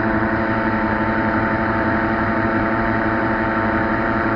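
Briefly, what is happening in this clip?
Paratrike's propeller engine running steadily in flight.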